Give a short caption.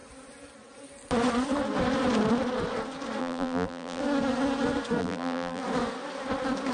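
Honeybees buzzing right at the microphone, agitated and defensive as they swarm over the camera: a loud, wavering hum with scattered sharp ticks.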